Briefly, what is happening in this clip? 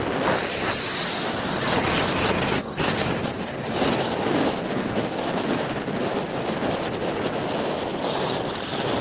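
Wind rushing over the microphone of a motorcycle riding at speed on an open highway, a loud steady rushing.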